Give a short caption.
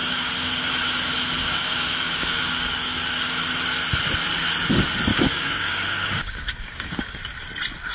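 Boat motor running at a steady speed under wind and rushing water.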